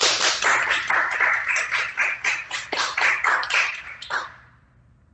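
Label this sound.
applause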